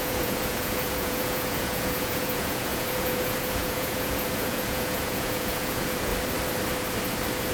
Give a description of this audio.
sound of the water mill below the cathedral, nowadays used as a small generator, (Sony PCM D50, DPA4060)